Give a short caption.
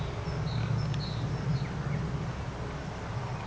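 Outdoor ambience.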